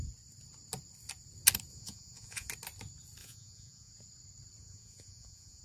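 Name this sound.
insects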